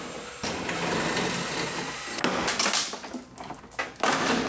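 BMW E36 door panel cracking apart as it is pulled off the door: crackling and rustling, then several sharp snaps, the loudest near the end. The old, brittle panel is breaking rather than coming off cleanly.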